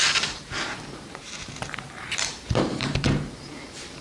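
Handling of a small cotton zip wallet on a table: short rustles of the fabric, then a few sharp light clicks about three seconds in, such as its metal zipper pull and strap clasp tapping.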